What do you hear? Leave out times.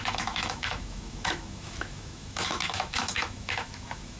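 Typing on a computer keyboard: quick runs of keystrokes in three or four spurts, with short pauses between them.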